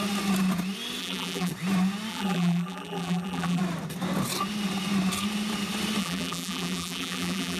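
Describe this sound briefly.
Vintage Vitamix 3600/4000 stainless-steel blender running on high speed, liquefying a thick smoothie.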